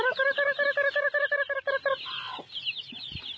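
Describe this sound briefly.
A brood of Rhode Island Red chicks cheeping constantly and high-pitched, excited while scrambling for black soldier fly larvae.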